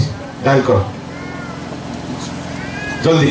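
A man's voice through a microphone in short, broken phrases over a steady low hum. In the long pause between phrases come two faint high calls that rise and fall.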